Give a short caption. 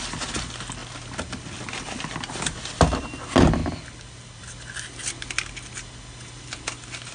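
Pleated paper element of a used Tusk oil filter being cut, torn and crinkled by hand as it is pulled out of its casing and unfolded, in short scattered bursts.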